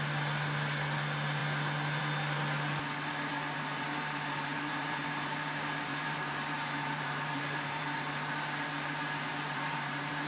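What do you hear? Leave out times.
A steady low mechanical hum over a constant hiss.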